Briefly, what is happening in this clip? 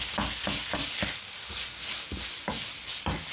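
Minced beef and onions sizzling in a frying pan.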